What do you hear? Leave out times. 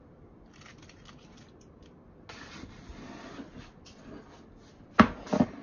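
Chopsticks placing grilled vegetables onto crumpled aluminium foil in a cast-iron skillet: faint foil crinkles and light taps.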